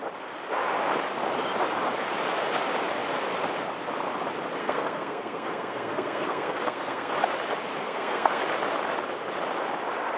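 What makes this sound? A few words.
wind noise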